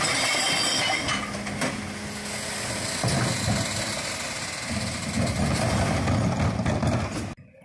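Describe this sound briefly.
Mercedes-Benz Econic refuse truck with a Faun Variopress body running at the kerb with a steady hum, while its rear bin lifters tip wheelie bins.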